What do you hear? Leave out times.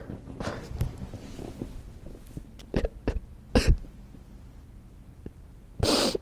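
A person coughing: a run of short, sharp coughs and breaths.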